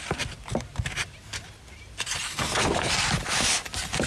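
Hands handling an open paperback book: fingers sliding and tapping on the paper, with a short rustle of the pages about three seconds in.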